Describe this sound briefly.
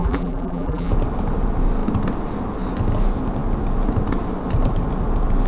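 Typing on a computer keyboard: irregular runs of clicking keystrokes with short pauses between them.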